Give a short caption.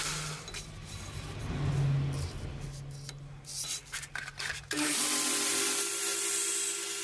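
Power grinder running as a steel blade of chainsaw-chain damascus is ground on it, a steady hum under a hissing scrape.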